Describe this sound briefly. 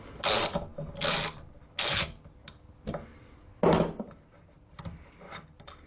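Brake master cylinder parts and hand tools being handled and clamped in a bench vise.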